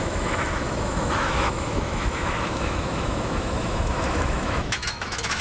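Long gas torch lighter's jet hissing steadily as it is held to charcoal briquettes, with wind rumbling on the microphone. Near the end, a quick run of metallic clicks and rattles as the wire grill grate is set on the grill.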